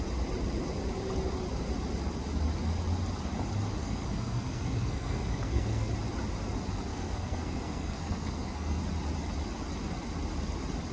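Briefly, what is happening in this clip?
Steady outdoor background noise with a low rumble and an even hiss, no distinct bird calls standing out.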